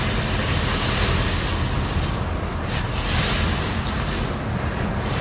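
Wind on the microphone: a steady rushing noise with low buffeting that swells and dips every second or two.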